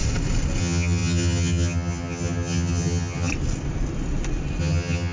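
Car driving along a paved road, heard from inside the cabin: a steady low rumble of engine and tyres with a few faint clicks.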